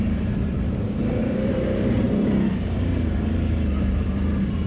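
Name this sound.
ATV engine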